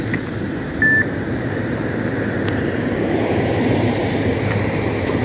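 Steady road and traffic noise, a rumble of vehicles moving on a road, swelling slightly midway. There is a brief high beep about half a second in.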